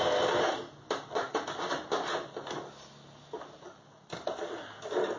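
Electric sewing machine stitching, then stopping about half a second in. After it come scattered light clicks and rustling of cotton fabric as the stitched piece is taken out of the machine.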